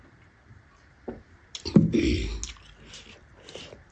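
Mouth sounds of a person drinking water from a steel tumbler: quiet sips and swallowing, with a louder wet mouth sound about two seconds in.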